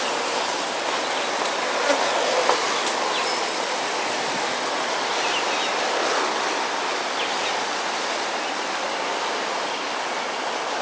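Steady outdoor insect din with a constant high-pitched whine, and a couple of faint clicks two to three seconds in.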